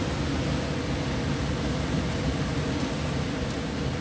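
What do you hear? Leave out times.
Steady engine drone and road noise inside a moving vehicle's cab, cruising at a constant speed on an open road.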